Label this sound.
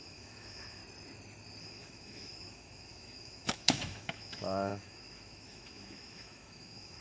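slingshot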